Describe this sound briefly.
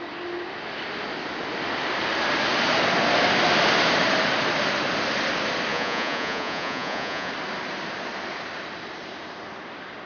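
Airbus A320neo jet airliner with Pratt & Whitney PW1127G-JM geared turbofan engines coming in to land and passing the microphone.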